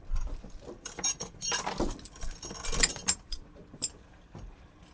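Steel chain and grapple anchor clinking and rattling as they are handled, in a series of sharp metallic clinks over the first three seconds, then dying away.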